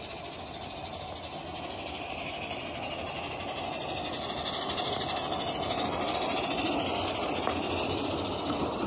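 Live steam Accucraft USRA 0-6-0 model locomotive running: a steady hiss of steam with a fast pulsing beat. A single sharp click about seven and a half seconds in.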